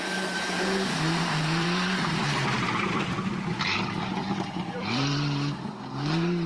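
Off-road rally 4x4's engine revving hard under load, its pitch climbing, dropping with each gear change and climbing again several times, over the rush of tyres and spray through mud and water.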